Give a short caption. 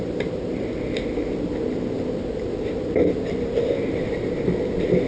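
Scattered clicks and knocks from handling a skateboard's deck, trucks and a metal skate tool, over a steady low hum.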